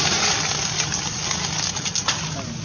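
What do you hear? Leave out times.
Macaques moving through dry leaf litter.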